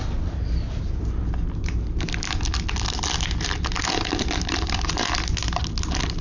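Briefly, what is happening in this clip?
Cellophane wrapper of a basketball card cello pack crinkling and tearing as it is opened. A few faint ticks come first.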